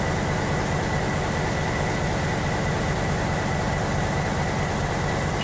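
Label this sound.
diesel locomotive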